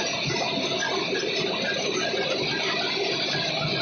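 Mineral-processing plant machinery running with a steady metallic rattle and clatter.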